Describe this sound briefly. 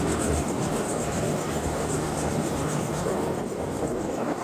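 Light helicopter running on the ground with its rotor turning at idle: a steady engine and rotor noise with a fast, even flutter.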